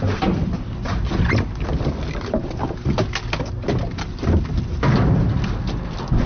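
Rustling and clunking of junk being handled and moved about, with short knocks throughout and one loud thud about five seconds in.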